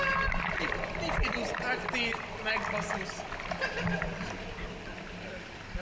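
Whirlpool bath water churning and splashing close to the camera over a steady low hum. The water gets quieter toward the end.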